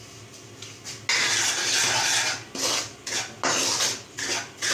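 A spatula scraping dry semolina around a pan in repeated sweeping strokes, starting a little over a second in.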